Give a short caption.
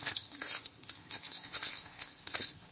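Nunchaku being spun and caught.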